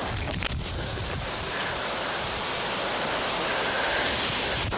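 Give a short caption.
Wind blowing steadily through the trees.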